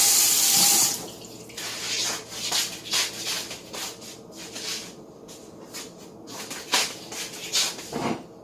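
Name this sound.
water tap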